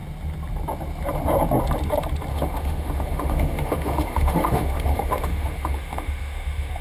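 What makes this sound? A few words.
personal watercraft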